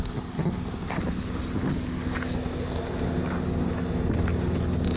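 Nissan sedan's engine idling with a steady low hum, with footsteps on a dirt yard and a few light knocks, the loudest a single sharp knock about four seconds in.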